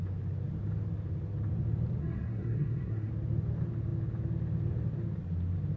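Engine running with a steady low rumble, joined near the end by one short, sharp high-pitched sound.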